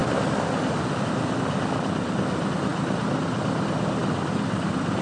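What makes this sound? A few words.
aircraft engine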